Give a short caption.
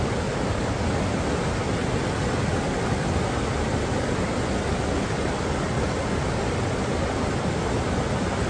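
Steady rushing of a rocky mountain creek cascading over boulders.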